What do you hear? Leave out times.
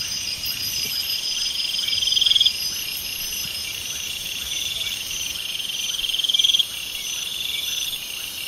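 A chorus of night insects chirring.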